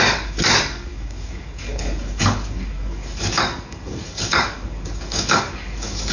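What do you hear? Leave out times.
Knife chopping on a cutting board.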